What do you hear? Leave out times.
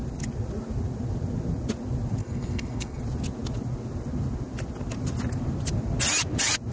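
Hand work on a cable and clamp: scattered small clicks and handling knocks over a steady low rumble.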